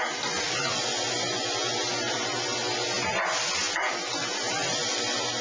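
Automatic robotic screw-driving cell running: a steady machine hum, broken by short hissing, whirring bursts right at the start and twice in quick succession a little past the middle.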